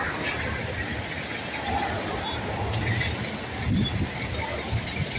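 Outdoor street ambience: a low, uneven rumble with faint short chirps scattered through it.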